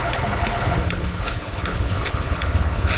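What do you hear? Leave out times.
Small motorbike engine running while riding, with a steady low rumble underneath.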